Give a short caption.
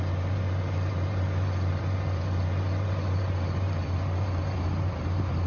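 Oliver 1750 tractor's engine running steadily at road speed, heard from on board as a loud, deep, even drone.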